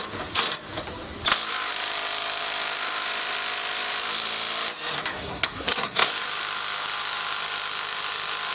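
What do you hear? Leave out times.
Milwaukee 3/8-inch right-angle impact wrench hammering at bolts torqued to about 160 ft-lb and breaking them loose, near its rated limit.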